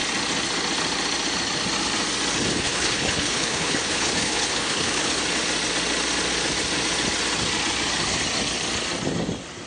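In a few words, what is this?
diesel engine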